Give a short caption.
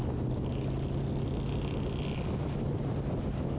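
A motor vehicle's engine running steadily.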